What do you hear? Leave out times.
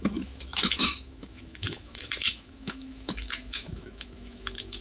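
Cooked red snow crab shells and legs being cracked and pulled apart while eating, with irregular sharp snaps and clicks.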